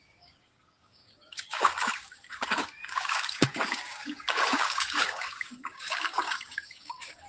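Water splashing and sloshing in a series of irregular bursts, starting about one and a half seconds in and dying away near the end.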